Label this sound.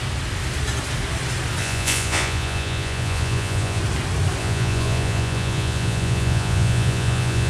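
room ambience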